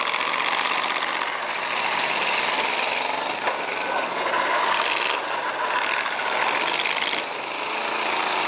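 Engines of several demolition derby cars running together in a loud, steady, rasping din.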